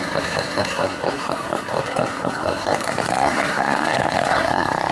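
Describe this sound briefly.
Small two-stroke gas engine on a motorized Huffy bicycle running under way, its buzz rising and falling in pitch as the throttle opens and closes.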